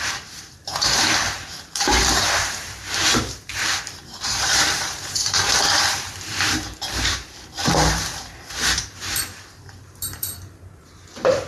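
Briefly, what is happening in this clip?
A spoon stirring and scraping roasted sesame seeds and peanuts coated in jaggery syrup around a stainless steel bowl. The scraping strokes come irregularly.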